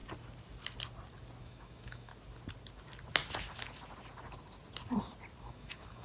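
A Maltese dog biting and gnawing on a toy ball: faint, scattered clicks of teeth on the ball, with one sharper click about three seconds in.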